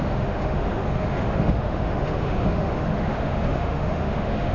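Steady low rumble of a river cruise ship's engines under way, heard from on deck, with wind on the microphone.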